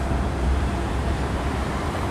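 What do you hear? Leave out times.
BNSF mixed freight train, autoracks and boxcars, rolling past with a steady rumble of steel wheels on the rails, blended with road traffic at a nearby intersection.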